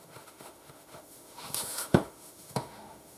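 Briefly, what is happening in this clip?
Spatula stirring thick soap batter with ground pumice mixed in, in a plastic bucket: faint scraping and soft wet stirring.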